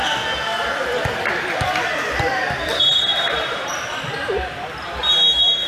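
Volleyball bounced on a hard sport-court floor: a few dull thuds about half a second apart, over the steady chatter of players and spectators in a large echoing gym.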